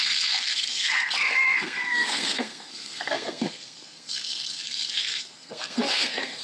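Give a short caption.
Liquid biogas effluent pouring from a plastic jug and splashing onto soil and leaves at the base of plants, in three or four bouts with short pauses between them.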